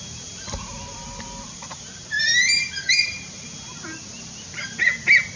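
High-pitched whistled bird calls: a loud rising call a little past two seconds in, then three short, sharp calls near the end.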